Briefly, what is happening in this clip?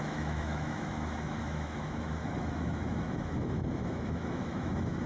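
Irish Rail 2600-class diesel multiple unit pulling away from the station.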